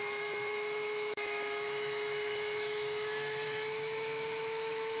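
DeWalt benchtop thickness planer running and planing a reclaimed oak board: a loud, steady whir of the cutter head and motor, with a hum whose pitch creeps up slightly.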